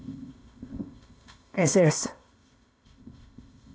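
Marker pen writing on a whiteboard: faint scratching strokes, broken by a pause about one and a half seconds in and resuming about three seconds in.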